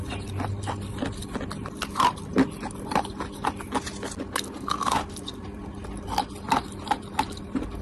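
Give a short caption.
Close-miked crunching of dry baked clay: many sharp cracks and crumbly crunches as pieces are bitten and chewed.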